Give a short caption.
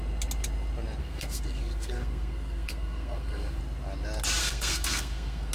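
Dodge Challenger Hellcat's supercharged V8 idling.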